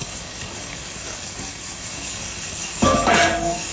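Noodles sizzling steadily in a hot oiled iron wok, then about three seconds in a loud metal clang with a short ring as the steel bowl knocks against the wok.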